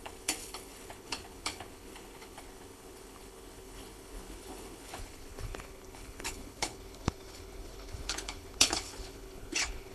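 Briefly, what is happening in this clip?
Metal spoon stirring grated beetroot and boiled milk in a stainless steel pan, with irregular sharp clicks and scrapes of the spoon against the pan. The pan sizzles faintly underneath as the milk heats in with the beetroot.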